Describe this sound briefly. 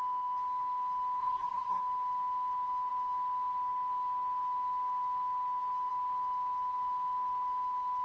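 Broadcast test-card tone from a D2-MAC satellite TV downlink.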